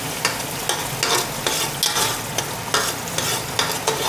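Onion, garlic and tomato paste with spices frying in oil in an aluminium pot, sizzling steadily as the masala base for a gravy is fried. A metal spoon stirs it, clinking and scraping against the pot about twice a second.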